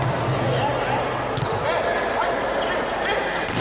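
Volleyball rally in an indoor arena: sharp smacks of the ball being hit, one about one and a half seconds in and a louder cluster near the end, over steady crowd noise in the hall.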